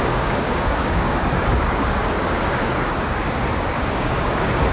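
Steady, even rush of sea water, like waves washing, with no breaks or single waves standing out.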